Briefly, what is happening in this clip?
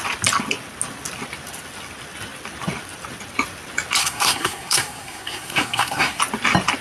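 Close-miked eating.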